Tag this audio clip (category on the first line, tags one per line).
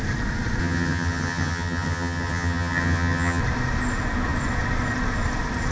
Soundscapes > Nature
alice-holt-forest
artistic-intervention
Dendrophone
field-recording
modified-soundscape
natural-soundscape
phenological-recording
raspberry-pi
sound-installation
soundscape
weather-data